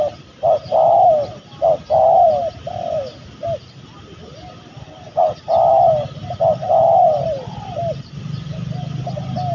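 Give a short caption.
Spotted doves cooing in repeated phrases of several soft coos each.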